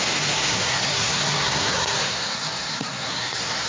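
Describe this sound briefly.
Steady low engine hum.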